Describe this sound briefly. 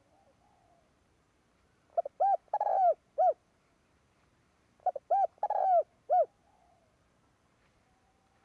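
Spotted dove cooing.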